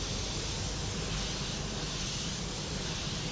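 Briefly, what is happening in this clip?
Compressed-air paint spray gun laying on basecoat with a steady hiss.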